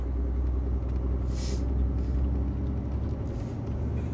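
Heavy goods lorry's diesel engine running steadily, heard from inside the cab, with a short hiss of air about one and a half seconds in.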